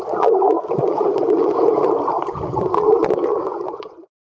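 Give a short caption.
Loud, muffled underwater sound of children swimming in a pool: a steady gurgling wash of water movement and bubbles picked up by a camera under the water.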